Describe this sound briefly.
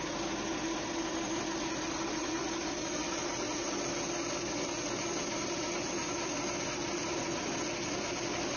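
Portable band sawmill running steadily, its band blade cutting lengthwise through a log, with a constant hum.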